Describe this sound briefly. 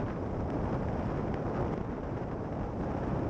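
Wind buffeting a helmet-mounted camera microphone on a dirt bike riding at road speed, a steady rushing noise with the motorcycle's running noise buried in it.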